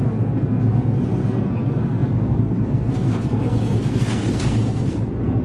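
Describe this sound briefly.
Clear plastic produce bag rustling in several short bursts as plums are picked and dropped into it, over a steady low background rumble.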